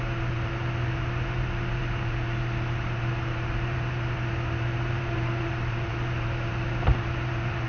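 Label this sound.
hum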